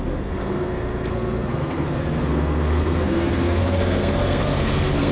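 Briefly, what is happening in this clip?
Volvo Olympian double-decker bus under way, heard from the upper deck.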